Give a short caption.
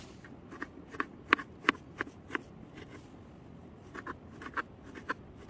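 Knife chopping onions, tomatoes and chillies.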